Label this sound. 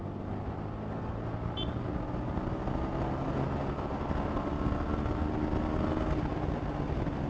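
motorcycle engine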